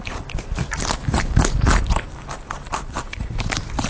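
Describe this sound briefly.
A string of short animal-call clips cut together. First a stretch of scuffling, clicky noise.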